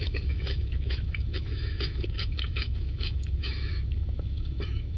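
Close-up chewing of crunchy raw cucumber chunks from a salad, a run of irregular crisp crunches several times a second, over a low steady hum.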